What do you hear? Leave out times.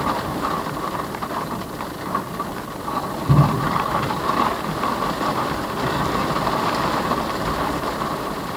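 Storm wind and rain buffeting a parked vehicle, heard from inside the cabin.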